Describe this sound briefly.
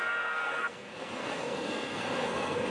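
Freight train cars rolling past, with a steady clatter of wheels on rail. Over it a multi-chime locomotive horn sounds several long blasts with short breaks between them, as the head end whistles for crossings down the line.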